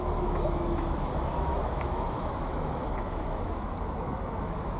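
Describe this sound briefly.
Road vehicles passing slowly close by, their engines and tyres running, over a steady low rumble.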